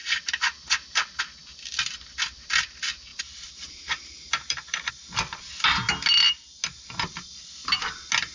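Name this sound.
hand tool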